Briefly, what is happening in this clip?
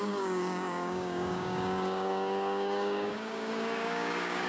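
Honda Civic VTi rally car's 1.6-litre VTEC four-cylinder engine revving hard on a stage, its pitch repeatedly climbing and dropping with gear changes and lifts, over several passes.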